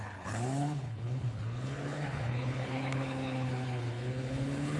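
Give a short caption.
A rear-engined Škoda Estelle rally car's four-cylinder engine driven hard on gravel.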